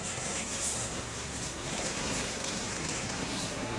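Bus interior noise: the engine and running gear make a steady low rumble, with rattling from the body.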